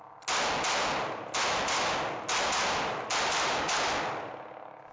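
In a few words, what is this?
rifle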